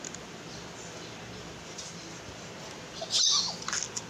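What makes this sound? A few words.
match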